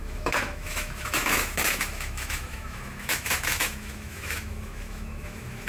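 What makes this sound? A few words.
paper wrapping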